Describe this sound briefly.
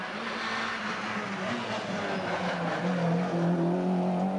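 Rally car driving hard through a bend.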